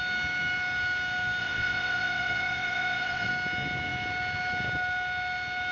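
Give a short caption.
Warning siren at Bisalpur Dam sounding as a spillway gate is opened.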